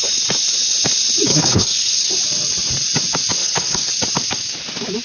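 Twigs and branches of a fallen tree snapping and rustling as they are pulled and handled, with scattered sharp clicks and one louder crack about one and a half seconds in. A steady high insect drone sounds behind it and stops near the end.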